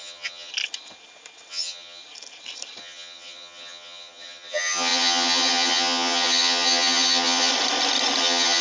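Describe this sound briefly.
A few light clicks of small metal parts being handled against a plastic cup.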